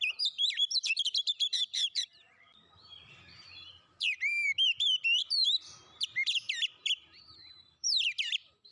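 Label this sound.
magpie-robin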